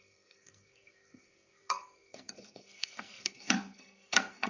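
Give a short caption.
Electric mixer grinder (mixie) grinding mint, coriander leaves and green chillies with a little water into a green paste. A few clicks and knocks of the steel jar and lid come first.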